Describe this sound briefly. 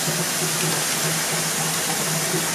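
African grey parrot bathing in a shallow plastic tub of water, making scattered small splashes as it dips and shakes.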